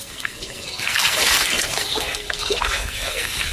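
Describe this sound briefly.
Shallow water splashing and trickling as the wet tail end of a ring net is lifted and handled in the water, with small irregular splashes and drips throughout.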